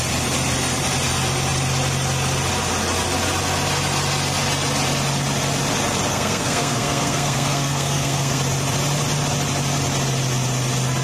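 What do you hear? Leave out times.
Liebherr R984C hydraulic mining excavator's diesel engine running under working load while the machine digs and lifts a full bucket. It is a steady, loud low engine drone over broad mechanical noise, with small shifts in its note.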